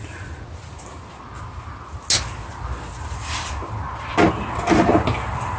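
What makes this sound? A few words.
scissors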